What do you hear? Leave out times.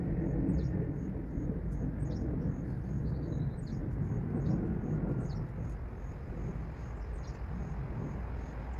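Outdoor field ambience.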